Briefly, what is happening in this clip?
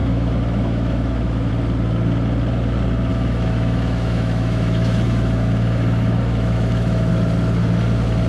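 Kioti CX2510 compact tractor's three-cylinder diesel engine running steadily.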